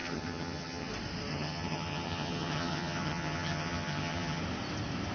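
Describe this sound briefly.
Freight train of covered wagons behind a WDM-2B diesel locomotive running across a steel truss bridge.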